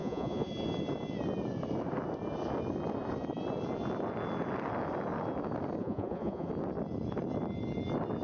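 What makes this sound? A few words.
RC jet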